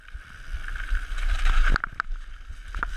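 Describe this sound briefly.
Mountain bike ridden fast down a dirt forest trail, heard from a camera on the handlebars: a constant rumble of wind and tyre noise with frequent sharp knocks and rattles as the bike goes over bumps and roots.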